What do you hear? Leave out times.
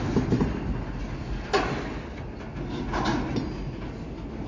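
Freight train tank cars rolling past over a grade crossing.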